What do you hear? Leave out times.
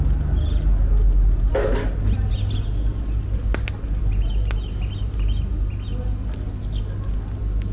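Scattered light clinks and a brief scrape of a spoon and pot as food is stirred on a portable gas burner, over a steady low rumble.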